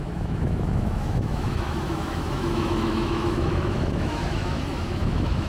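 Road traffic on a bridge. A double-decker bus passes close by, swelling in the middle with a steady engine hum for about two seconds, over a low rumble of wind on the microphone.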